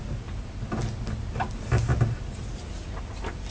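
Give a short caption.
A sheet of paper being fan-folded by hand on a tabletop: soft rustling and creasing.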